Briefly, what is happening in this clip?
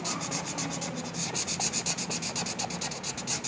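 Felt-tip marker scribbling on paper while colouring in. A fast run of short back-and-forth strokes that breaks off briefly a few times.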